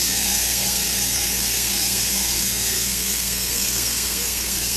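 Steady hiss from a pot of beans, beer and water heating over a gas burner, with a faint low hum underneath.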